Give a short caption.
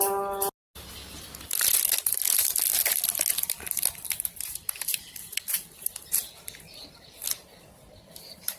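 Plastic piping bag crinkling and rustling in irregular bursts as it is squeezed by hand to pipe whipped cream, with small clicks in between.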